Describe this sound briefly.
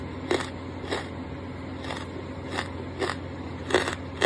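Close-miked biting and chewing of a block of charcoal.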